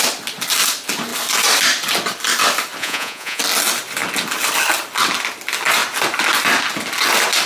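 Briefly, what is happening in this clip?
Clear plastic packing-list envelope being peeled off a cardboard shipping box, its adhesive tearing away and the plastic crinkling in a quick, uneven run of sharp rustles.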